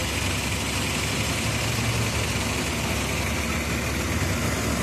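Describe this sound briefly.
Diesel engines of double-decker buses running at a roadside stop, with steady, loud street traffic noise as a KMB Volvo B9TL double-decker arrives and pulls in.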